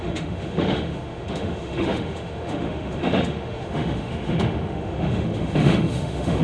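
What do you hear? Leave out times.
Cabin sound of a Kintetsu limited express train running at speed: a steady low rumble with repeated clicks of the wheels over rail joints.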